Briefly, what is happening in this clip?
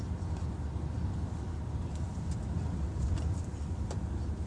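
A car being driven, heard from inside the cabin: a steady low rumble of engine and tyres on the road.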